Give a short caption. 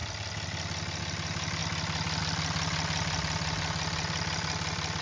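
Cummins 6.7-litre inline-six turbo-diesel engine of a 2010 Dodge Ram 3500 HD idling steadily.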